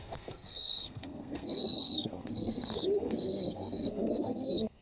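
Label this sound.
pigeon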